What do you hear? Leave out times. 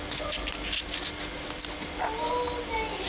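Paper crackling and rustling in short clusters as a CD lyrics booklet is handled and its pages unfolded.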